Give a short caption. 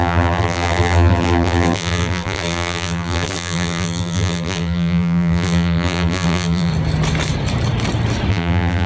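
Hard plastic wheels of a toddler's push walker rolling and rattling over a concrete sidewalk.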